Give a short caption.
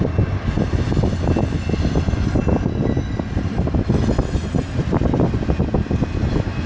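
Amtrak passenger train, a GE P42DC diesel locomotive and its coaches, passing over a steel truss bridge: a steady engine and wheel rumble with many rapid clicks and clatters of wheels over the rails.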